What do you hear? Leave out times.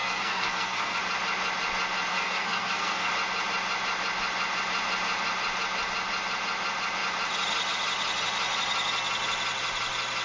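Metal lathe spindle running with a steady whine while the tool turns down the outside of a small rod.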